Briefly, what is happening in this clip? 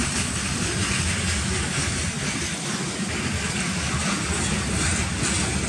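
Freight cars rolling past: a steady loud rumble and hiss of steel wheels on rail.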